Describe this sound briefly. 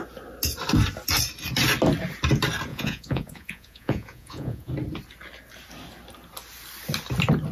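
Metal forks clicking and scraping in plastic bowls, with chewing, as two people eat spaghetti: an irregular run of small clicks and scrapes.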